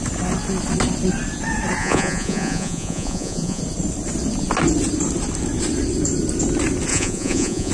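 A rooster crowing, with three sharp knocks about a second and a half, two and a half (the loudest) and four and a half seconds in.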